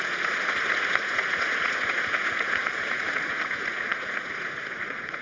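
Audience applauding, starting suddenly and dying away near the end.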